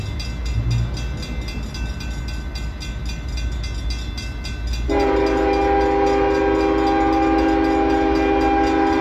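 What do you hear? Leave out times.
Diesel locomotive air horn sounding a chord of several notes in five blasts for a grade crossing, over the low rumble of the approaching train.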